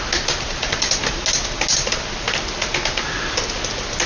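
Computer keyboard typing: faint, quick, irregular key clicks.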